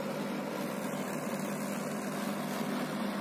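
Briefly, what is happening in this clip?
Four-cylinder diesel engine of a Mahindra Arjun 555 DI tractor running under load with a trolley of earth, alongside a working JCB backhoe loader.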